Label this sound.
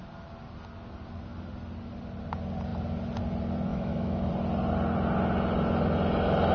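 aircraft engine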